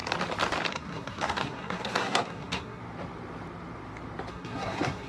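Crinkling and rustling of product pouches being handled, pulled from a cardboard box and set down in a row, with irregular small crackles and taps throughout.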